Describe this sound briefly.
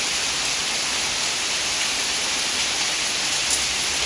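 Heavy rain falling steadily on tree leaves and a wet paved yard.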